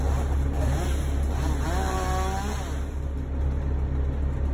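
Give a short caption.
Bucket truck's engine running steadily, a constant low hum that drives the aerial lift.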